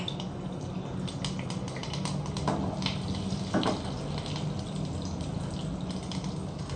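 Mustard seeds, urad dal and fenugreek seeds sizzling in hot oil in a small saucepan, with many scattered crackling pops.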